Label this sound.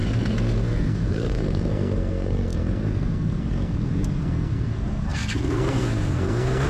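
motorcycle engine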